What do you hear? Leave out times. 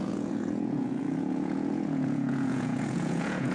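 Honda ATC three-wheeler engine running continuously, its pitch rising and falling with the throttle.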